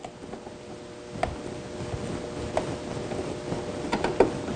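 Screw being turned by hand with a short screwdriver into a Can-Am Spyder F3's upper front grill: faint scattered ticks and small clicks from the screw and driver, over a low steady hum.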